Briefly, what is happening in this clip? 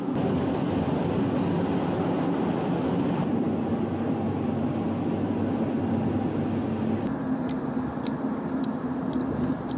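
Steady engine and tyre noise inside a moving car's cabin, shifting abruptly in tone a few times.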